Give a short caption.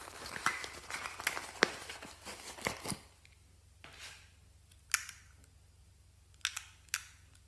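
Close-up handling of a vinyl zippered pouch and a silver eyeshadow compact.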